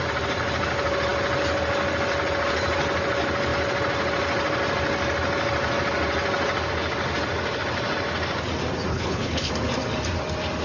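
Metal lathe running and cutting the flange of a tractor rear axle half shaft: a dense, steady machine noise with a clear steady tone from the cut that fades about six and a half seconds in. A few sharp clicks come near the end.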